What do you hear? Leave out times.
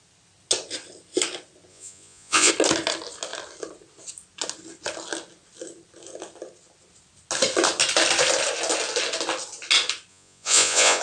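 A miniature schnauzer works a clear plastic treat cup with its mouth and nose, knocking and rolling it over carpet so the treats inside rattle. The sound comes in irregular bursts of rattling and sharp knocks.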